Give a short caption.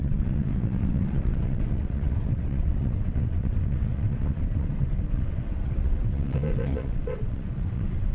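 Engine and road noise heard from inside a moving vehicle's cabin.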